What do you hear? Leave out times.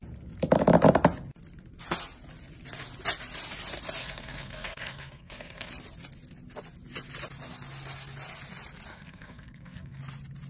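Rustling handling noise as gloved hands move and open a quilted leather chain bag on a crumpled white backdrop.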